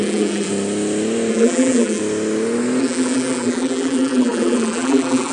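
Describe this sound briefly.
Warrior, a Limited Superstock pulling tractor, running its diesel engine at full revs under load while pulling the sled, with a high whine over it and the pitch wavering slightly.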